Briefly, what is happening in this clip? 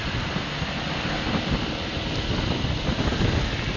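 Honda ADV 150 scooter's single-cylinder engine running as it rides through traffic, with wind buffeting the microphone.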